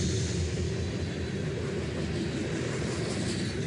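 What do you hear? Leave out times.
Freight train of covered hopper cars rolling past close by: a steady rumble of steel wheels on the rails with clickety-clack over the joints.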